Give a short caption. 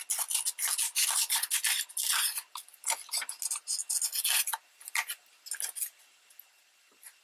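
Paper and card being handled and cut with scissors: scattered rustles and snips.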